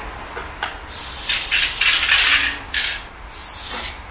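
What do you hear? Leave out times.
Aerosol spray paint can hissing in many separate bursts, most of them short.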